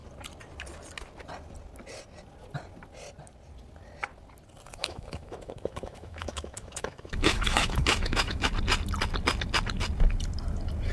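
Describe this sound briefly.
Close-miked chewing and mouth sounds of momo dumplings being eaten, with many short clicks and smacks.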